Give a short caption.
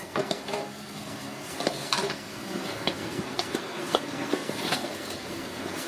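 Metal utensil clinking and scraping against a steel wok, with scattered sharp clicks.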